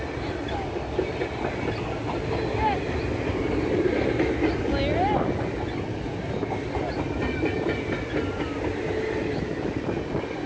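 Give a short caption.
A double-stack container freight train rolls past with steady wheel clatter and rumble.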